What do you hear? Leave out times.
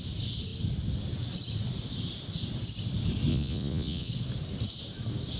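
Birds chirping and twittering continuously.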